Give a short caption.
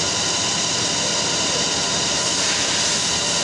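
Steady drone of running textile mill machinery: a constant noisy rush with several fixed whining tones over it.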